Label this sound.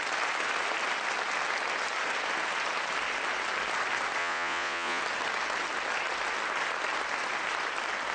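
applause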